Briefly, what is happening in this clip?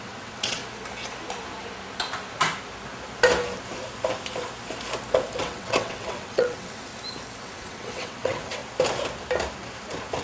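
A spoon stirring and scraping the frying onion and spice base in a pan, with scattered knocks against the pan over a low steady sizzle.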